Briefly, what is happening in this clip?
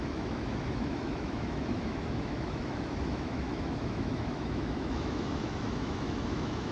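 Steady rushing of a waterfall and the churning whitewater below it.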